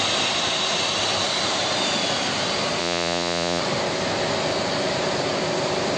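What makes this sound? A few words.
pipe facing tool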